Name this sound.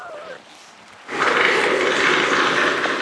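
seal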